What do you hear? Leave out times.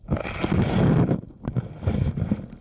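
River current rushing over a camera sitting underwater on a rocky riverbed, heard as a muffled, low rumbling wash that swells and fades irregularly.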